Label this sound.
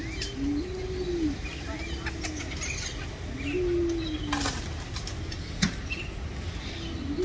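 dove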